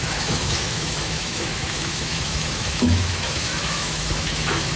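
Minced garlic sizzling steadily in a little cooking oil in a nonstick wok while it is stirred with a silicone spatula, being fried until light golden. A brief low thump comes a little past halfway.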